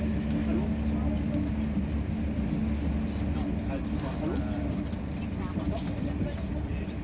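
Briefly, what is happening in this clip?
Thalys TGV high-speed train running, heard inside a passenger car: a steady low rumble with a constant hum and occasional faint clicks.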